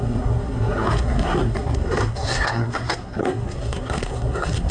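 Crushed ice crunching between the teeth as a mouthful is bitten and chewed: a quick run of sharp, irregular crunches that thins out near the end, over a steady low hum.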